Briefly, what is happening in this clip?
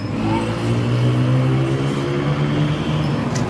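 Street traffic: a motor vehicle's engine accelerating.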